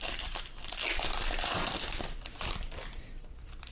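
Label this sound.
foil card pack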